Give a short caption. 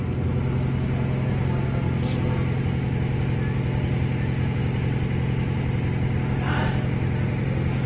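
A steady low engine hum, shifting in tone a few times, with a few faint clicks.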